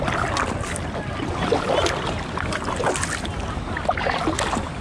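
Water splashing and dripping from the paddle of an Intex Explorer K2 inflatable kayak, with water lapping at the hull and small irregular clicks, two of them a little louder, about one and a half and three and a half seconds in.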